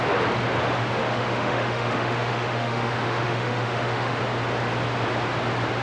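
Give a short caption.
CB radio receiver hissing with band static, a steady low hum underneath, and no voice coming through.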